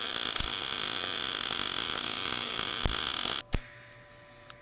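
MIG welder arc crackling steadily as a weld is run overhead on the car's sheet-metal subframe mount, cutting off abruptly about three and a half seconds in, followed by a single click.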